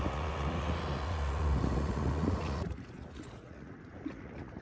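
A steady, low engine rumble that cuts off suddenly about three seconds in, leaving quieter wind noise on the microphone over open water.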